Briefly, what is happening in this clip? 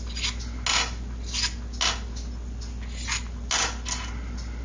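Small metal parts (a mandrel rod and steel and brass bushings) clicking and clinking as they are handled and set down on a sheet-metal bench top. A string of sharp clicks.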